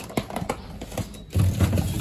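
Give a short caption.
Plastic food storage boxes being handled and shifted on refrigerator shelves: a scatter of quiet clicks and knocks, with some low handling rumble.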